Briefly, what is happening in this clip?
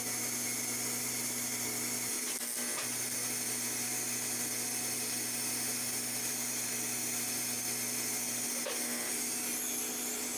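Miller Syncrowave 250 TIG welding arc buzzing steadily on a steel subframe in three long runs with short breaks between them, over a constant machine hum, with a couple of light clicks.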